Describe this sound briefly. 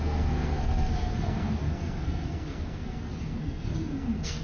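Steady low rumble of motor-vehicle engines, with engine notes rising and falling in pitch as vehicles pass or rev.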